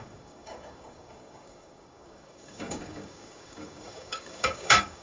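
A few short clicks and knocks of objects being handled on a wooden table, with a soft clatter about two and a half seconds in and a cluster of sharper knocks near the end, the loudest about four and a half seconds in.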